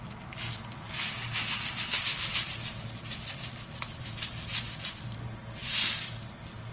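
Crinkling plastic bag as roasted white sesame seeds are shaken out of it into a pot of soup: a run of crisp rustles and small ticks, then a short louder rustle about six seconds in. A steady low hum runs underneath.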